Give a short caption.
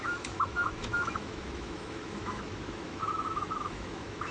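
Original Prusa XL 3D printer at work: its stepper motors sing in short stretches of steady high-pitched tone that start and stop abruptly as the print head moves, over a steady fan hum, with a few sharp clicks.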